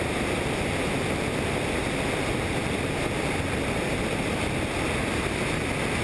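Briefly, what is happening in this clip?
Helicopter in flight: a steady, loud rushing noise of engine and rotors that does not change.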